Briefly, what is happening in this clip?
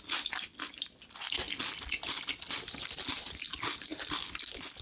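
Close-miked chewing and crunching of spicy jjajang with chillies and fried dumplings: a continuous run of small crackling chews and bites.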